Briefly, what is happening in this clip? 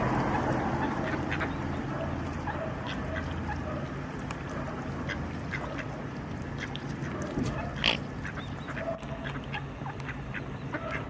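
Mallard ducks quacking in short scattered calls.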